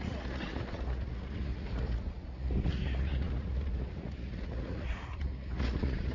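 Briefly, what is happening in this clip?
Wind buffeting the GoPro Hero 7 microphone on a fast downhill mountain-bike descent, over the tyres of a Marin Alpine Trail Carbon 2 rolling on dirt and loose rock.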